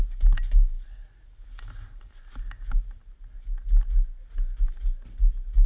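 Irregular clicks and knocks of gloved hands picking and knocking at ice packed around a snowmobile's front bumper and grille, over a low pulsing rumble.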